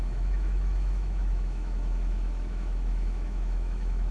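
Steady low engine rumble at idle, heard from inside a car's cabin.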